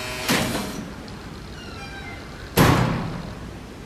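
Two heavy, echoing thuds of a steel door being shut, the first about half a second in and a louder one near three seconds in, each ringing away in a hard, reverberant room.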